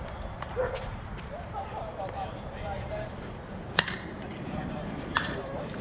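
Sharp crack of a bat striking a softball about four seconds in, then a second, weaker sharp knock about a second and a half later, over distant players' voices.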